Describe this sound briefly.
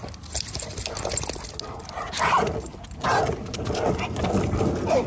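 Skateboard wheels rolling over concrete pavement, with clicks over the joints in the road.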